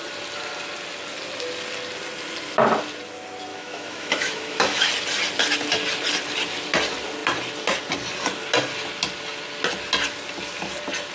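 Metal spoon stirring a frying spice base (tadka) in a stainless steel pot, clinking and scraping against the pot about twice a second over a steady sizzle. One louder knock of the spoon on the pot comes about two and a half seconds in.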